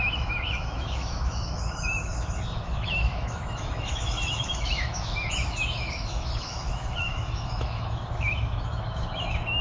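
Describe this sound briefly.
Dawn chorus of many songbirds chirping and singing steadily, over a low, even rumble.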